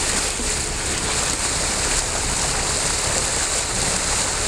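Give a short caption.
Steady rushing hiss of turbulent water where two tidal currents collide.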